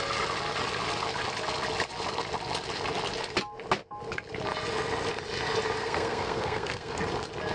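Eggs sizzling as they fry on a hot griddle pan, cracked straight onto it. The sizzle drops out briefly about halfway through.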